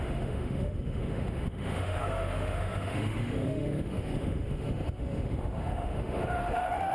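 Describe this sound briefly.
2010 Chevrolet Camaro V6 driven hard through an autocross course.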